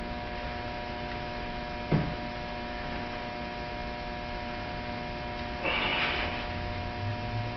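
Steady electrical mains hum, with a single sharp click about one and a half seconds in and a short scraping rustle about five and a half seconds in as hands work at a car door trim piece held on with double-sided tape.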